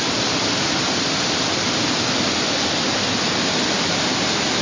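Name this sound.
waterfall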